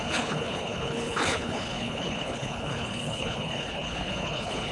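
A steady high chorus of evening insects, with two sharp clicks in the first second and a half, the second much louder.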